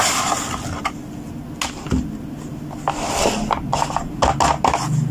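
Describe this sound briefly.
Hands unboxing fashion dolls: crinkling plastic packaging and rustling cardboard boxes.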